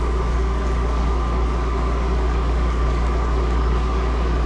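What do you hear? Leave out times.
Steady hum of an induction cooktop with its fan running while a pot of water boils on it. A few light clinks of utensils or pot against pot.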